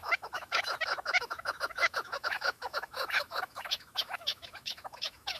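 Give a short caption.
Caged chukar partridges calling.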